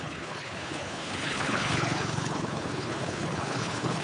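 Wind rushing over the microphone outdoors, swelling about one and a half seconds in.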